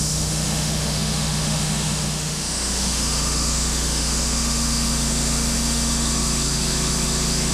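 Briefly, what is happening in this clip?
EZ Boardwalk 40 bandsaw mill running on its 21–22 horsepower Honda engine, the band blade sawing a board off a sappy pine cant as the saw head is pushed along the log.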